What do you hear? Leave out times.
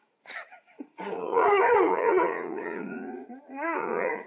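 Small terrier howling in four loud calls with wavering pitch, alerting to a cat in the yard.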